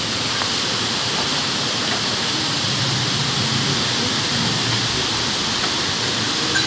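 Steady rushing noise of storm wind and rain, constant without gusts or breaks.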